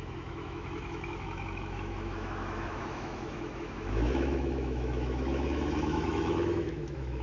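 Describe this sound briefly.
The supercharged 6.2-litre HEMI V8 of a 2023 Dodge Charger SRT Hellcat Redeye Jailbreak, idling and blipped in about five revs.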